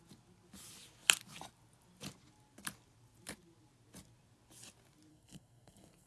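Homemade styrofoam slime being squeezed and kneaded in the hand, giving scattered sharp clicks and pops at uneven intervals, the loudest about one and a half seconds in.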